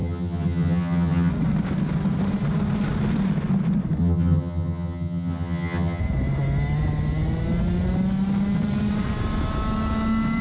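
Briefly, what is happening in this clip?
Racing kart engine heard from on board under load.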